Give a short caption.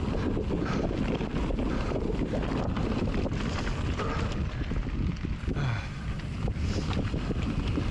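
Wind buffeting the microphone over the steady rumble and rattle of a mountain bike rolling fast down a trail.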